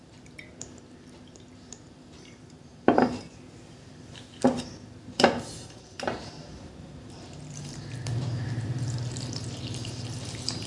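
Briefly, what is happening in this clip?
Sharp knocks and clinks against a glass mixing bowl as ingredients are added.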